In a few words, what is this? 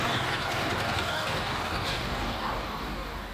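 car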